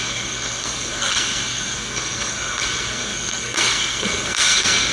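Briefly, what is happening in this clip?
Roller hockey play.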